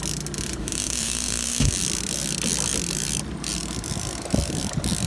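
Fishing reel clicking as a hooked salmon is played and reeled toward the landing net, over the steady low hum of the boat's engine, with a couple of short knocks.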